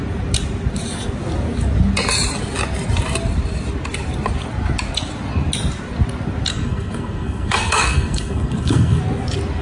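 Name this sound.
spoon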